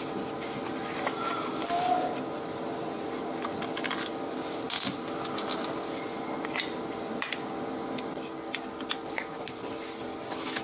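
Screwdriver scraping and prying against the metal frame and electromagnet coil inside an old vibrator-type hair clipper's plastic casing, giving scattered sharp clicks and scratching as the coil is worked loose.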